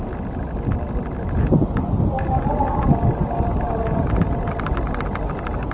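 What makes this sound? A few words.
wind noise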